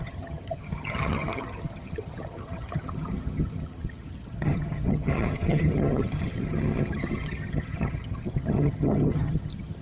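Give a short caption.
Muffled water movement heard through an underwater camera housing, with faint knocks.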